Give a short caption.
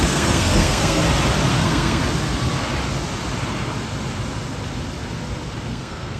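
Volvo 7900 Electric bus driving past on a wet road, a hiss of tyres on wet asphalt with little engine sound.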